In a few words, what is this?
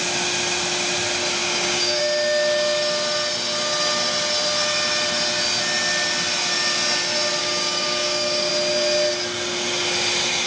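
CNC router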